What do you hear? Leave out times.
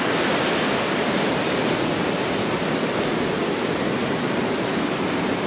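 Steady rush of surf breaking on the beach, mixed with wind on the microphone.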